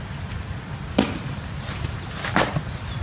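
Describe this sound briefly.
Sharp leather smacks of a pitched softball meeting a glove.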